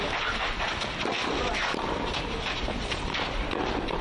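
Tennis play on a clay court: a series of irregular sharp hits and shoe scuffs over a steady low rumble.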